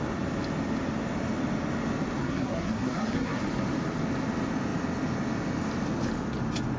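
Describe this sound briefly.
Steady road and engine noise from inside a moving vehicle's cabin, driving at an even speed along an asphalt road.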